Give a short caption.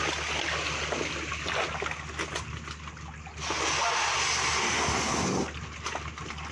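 Water splashing and sloshing as harvested tilapia are scooped out of a net cage with hand nets, over a steady low hum.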